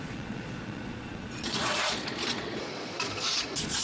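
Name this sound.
spatula and knife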